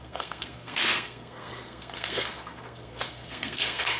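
Sheets of paper being handled and rustled on a wooden table, with a sharp knock about a second in and more rustling near the end.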